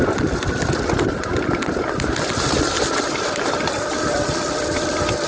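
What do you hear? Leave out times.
Electric motor of a home-converted mountain e-bike whining steadily under way, with tyres rolling over a wet gravel track and small stones clicking.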